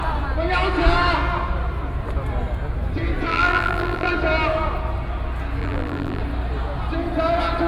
行政院, Taiwan - occupied the Executive Yuan
Student activism, Walking through the site in protest, People and students occupied the Executive Yuan